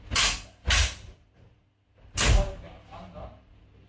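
Three sharp impacts of practice swords, a spadroon against a dussack, in a sparring exchange: two in quick succession about half a second apart, then a third about a second and a half later.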